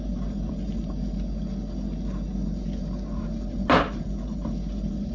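A single sharp knock about four seconds in, over a steady low hum.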